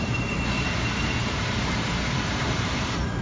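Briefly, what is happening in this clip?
JR Kyushu 787 series electric train pulling away along the track: a steady low rumble of wheels and running gear.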